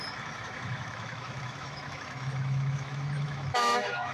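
Dump truck's diesel engine idling with a steady low rumble that swells a little past the middle, then one short, loud horn toot near the end.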